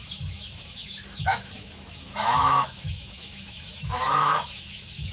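Muscovy ducks calling: one short sharp call about a second in, then harsh calls of about half a second each, repeating every second or two.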